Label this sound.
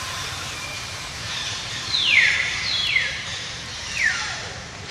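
monkey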